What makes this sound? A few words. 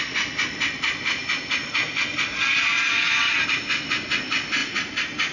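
model locomotive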